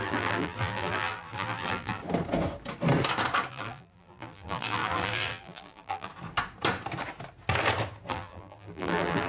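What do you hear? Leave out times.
Cardboard box packaging and plastic wrapping rustling and crinkling as hard plastic toy track pieces are pulled out and knock together.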